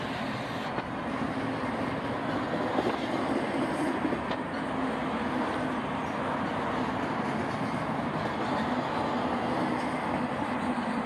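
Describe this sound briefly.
Double-stack intermodal well cars of a freight train rolling steadily past: a continuous rumble and rattle of steel wheels on the rails.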